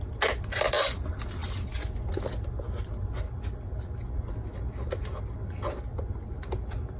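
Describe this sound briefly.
Sharp plastic clicks and taps from a handheld radio-control transmitter being handled.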